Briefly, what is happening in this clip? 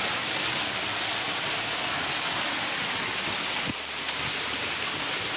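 Wooden runners of a Monte wicker toboggan sliding fast down an asphalt street, a steady rushing, scraping hiss, with a couple of sharp clicks or knocks.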